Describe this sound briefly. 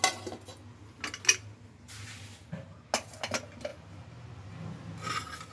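Aluminium cookware being handled: lids and pots knocking and clinking together as a pressure cooker is opened. Several sharp metal knocks, some ringing briefly, over a steady low hum.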